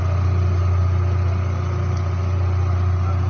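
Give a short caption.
Steady low drone of a ship's machinery running, with fainter steady hum tones above it and no change in level.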